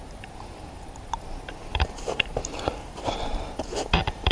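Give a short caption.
Footsteps crunching through packed snow.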